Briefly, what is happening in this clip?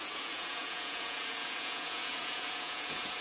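Handheld hair dryer running steadily as it blow-dries long wet hair: an even hiss of blown air that doesn't let up.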